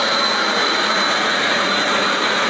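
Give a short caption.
Vacuum cleaners running steadily with a whine, their nozzles and brush attachments being drawn over cats' fur.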